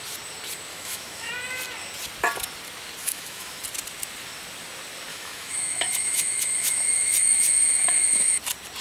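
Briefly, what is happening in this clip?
Knife cutting vegetables by hand over a metal pot: short crisp cuts as the blade draws through each piece.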